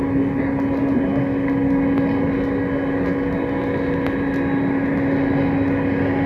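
Škoda Tr9 trolleybus standing with its auxiliary machinery running: a steady electrical hum that holds one pitch throughout.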